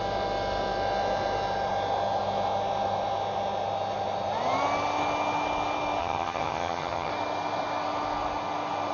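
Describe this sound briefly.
Handheld hot-air blower switched on and running steadily as it blows hot air onto a knit fabric so that its shrinking yarn contracts. The whoosh of the air carries a steady motor whine.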